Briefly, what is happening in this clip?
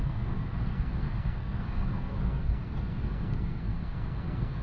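Steady low rumble of road and engine noise inside a moving car's cabin at highway speed.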